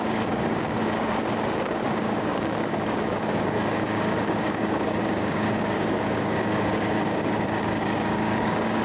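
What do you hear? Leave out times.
An engine running steadily at constant speed: a droning hum with a broad rushing noise over it.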